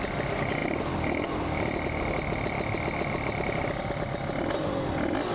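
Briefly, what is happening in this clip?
Kawasaki Ninja RR 150 two-stroke single-cylinder engine running at speed under way, with a steady rush of wind.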